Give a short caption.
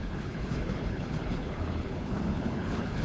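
Wagons of a long mixed freight train rolling past, wheels clicking rapidly over the rail joints over a steady rumble.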